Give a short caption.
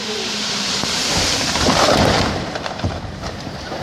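A big fir tree falling.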